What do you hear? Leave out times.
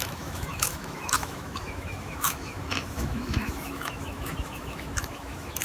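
A person chewing a mouthful of soft deep-fried potato pastry, with small wet mouth clicks and smacks scattered through, over a low rumble of wind on the microphone.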